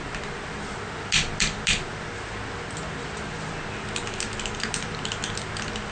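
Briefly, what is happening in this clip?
Fast, continuous typing on a Keycult No. 1/65 mechanical keyboard fitted with Tealios v2 linear switches lubed with Krytox 205g0: a dense, even stream of keystrokes.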